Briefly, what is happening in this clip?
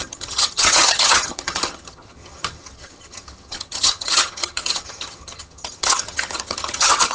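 Trading-card pack wrappers and packaging being torn open and crumpled.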